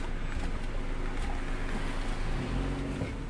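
Steady low rumble of road and engine noise heard from inside a car as it drives.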